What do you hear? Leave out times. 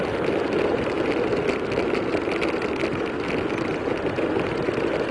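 Steady rush of wind over the microphone and mountain-bike tyres humming on asphalt during a fast downhill run.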